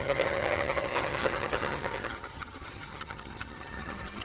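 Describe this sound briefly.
Traxxas TRX4 RC crawler's electric motor and geared drivetrain whining steadily as it crawls, with its tyres crunching and clicking over loose stones and dry leaves.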